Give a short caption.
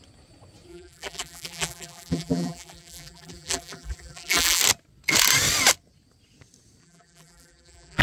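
Cordless impact driver run in short bursts, about a dozen and a half spread across the time with quiet gaps between, undoing the rusted bolts on an old high-pressure pump's housing.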